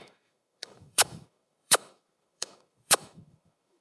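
A series of six sharp clicks, unevenly spaced about half a second to a second apart, each followed by a brief low sound.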